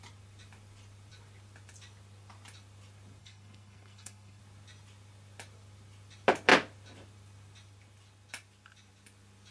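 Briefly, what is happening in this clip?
Sparse light clicks and taps from a thumb-pump oil can being worked over a small vertical steam engine's moving parts.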